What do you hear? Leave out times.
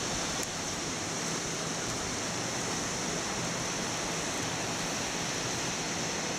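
Ocean surf breaking on a beach, a steady rushing sound, with wind on the microphone.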